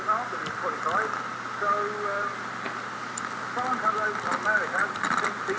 anywhere but in the center